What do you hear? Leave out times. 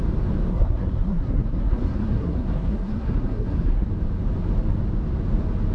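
A car driving steadily: constant low road and engine rumble that stays even throughout, with no speed changes.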